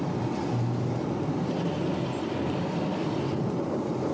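Steady engine and tyre noise of a moving car, heard from inside the cabin: a low, even rumble.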